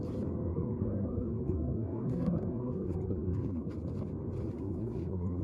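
Car driving along a narrow paved road, heard from inside the cabin: a steady low rumble of engine and tyre noise, with a few faint clicks.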